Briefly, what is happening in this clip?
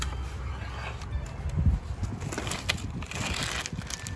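Plastic shrink-wrap on a wooden game board crinkling and crackling as it is slit with a small cutter and handled, with scattered clicks and light knocks against the frame.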